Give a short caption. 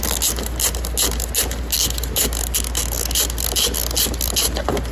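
Hand ratchet clicking in quick, irregular runs as a socket backs a bolt out of the underside of a front bumper, over a steady low hum.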